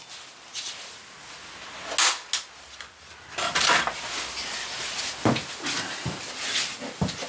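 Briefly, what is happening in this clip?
Metal tools and parts clanking.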